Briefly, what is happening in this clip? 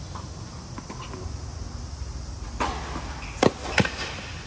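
Tennis rally.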